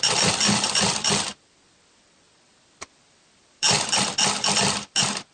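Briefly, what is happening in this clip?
Black sewing machine stitching fast through a trouser waistband.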